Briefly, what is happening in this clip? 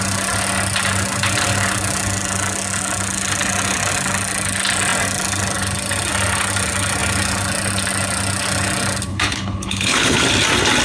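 Homemade magnet-assisted bicycle drive running, its chain, sprockets and rear wheel turning with a mechanical whir and rattle.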